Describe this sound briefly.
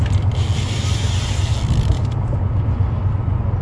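Boat motor running with a steady low drone, overlaid by irregular scraping and clicking from the rod and reel as a chinook salmon is fought.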